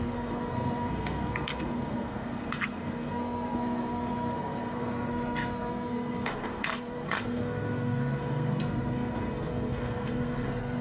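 Scattered light clinks and knocks of dishes and cutlery, a dozen or so, the loudest about six and a half seconds in, over a steady electrical hum.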